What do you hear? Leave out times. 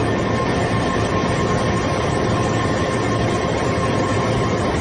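Hydraulic metal-chip briquetting press running: a steady machine drone with a fixed whine.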